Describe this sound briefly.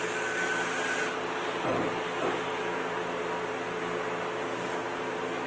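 Handheld power sander with a foam-backed sanding disc running on a glassed surfboard, a steady whine whose pitch dips slightly as it is pressed into the work.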